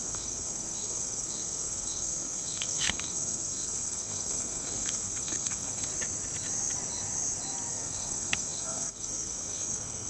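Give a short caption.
Night insect chorus.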